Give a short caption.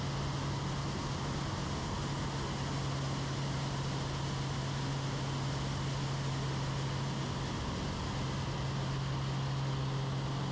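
Aerobatic biplane's piston engine and propeller droning steadily in flight, heard through heavy wind rush on a wing-mounted microphone.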